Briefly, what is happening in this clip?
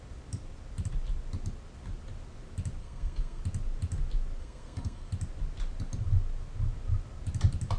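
Scattered light clicks of a computer keyboard and mouse as keys are tapped over and over.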